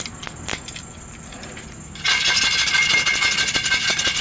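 A few light clicks as a utility knife is handled. From about halfway in comes fast, steady rubbing and scraping on the glass of a CRT picture tube around its high-voltage anode cap, as the dirt there is scrubbed off.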